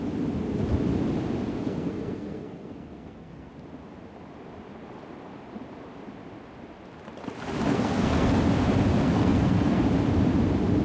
Ocean, Gran Canaria, Tasarte Beach
Taken at Tasarte Beach, a quite wild place in the south-west of Gran Canaria. An interesting sound, as the sound of the waves creates a kind of short echo or reverberation on the opposite cliff.
Atlantic, Beach, Gran-Canaria, Ocean, Sea, shore, Spain, surf, Tasarte-Beach, waves